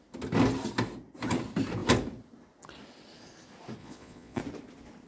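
Hotpoint-Ariston fridge-freezer doors and drawers being handled and shut: a run of knocks and clatters about half a second in, ending in a sharp knock about two seconds in, then only faint handling noise.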